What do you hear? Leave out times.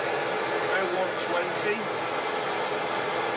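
CamVac CGV336-4 twin-motor dust extractor running steadily with both motors on, drawing air through its hose at a spinning woodturning lathe while a pen blank is sanded.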